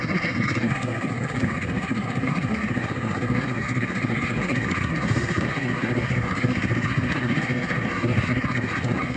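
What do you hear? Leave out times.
Diesel locomotive engines idling steadily.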